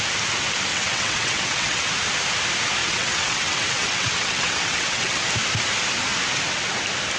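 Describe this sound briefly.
Steady, even hiss of outdoor forest ambience.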